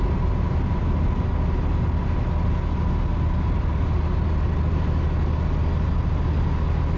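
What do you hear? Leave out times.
Peterbilt semi truck running steadily at highway speed, a low diesel engine hum mixed with road noise, heard from inside the cab.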